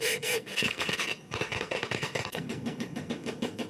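The plastic shell of a cheap aftermarket battery grip for the Blackmagic Pocket Cinema Camera 4K/6K being handled close to the microphone, giving a quick, uneven run of small clicks and rubbing scrapes. The sound marks cheap, flimsy plastic.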